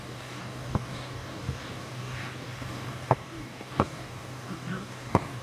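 Basketball thudding, four sharp hits at uneven intervals, the loudest about a third of the way in and again near the end, with faint voices in between.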